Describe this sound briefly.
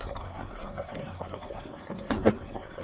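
A meat stew bubbling at a steady boil in a steel pot on a gas stove, with liquid sloshing as broth is ladled out and the meat is stirred.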